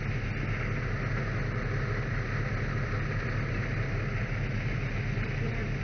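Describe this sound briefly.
Fire apparatus engine running steadily, a constant low hum with a steady hiss over it.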